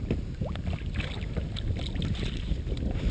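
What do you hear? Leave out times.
Steady low rumble of wind buffeting the microphone on a small open boat, with a few faint clicks and taps.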